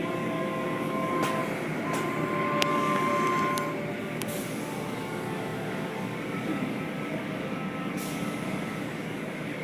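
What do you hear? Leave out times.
Automatic car wash machinery running: cloth wash strips and brushes slapping and rubbing over the car amid water spray and motor rumble.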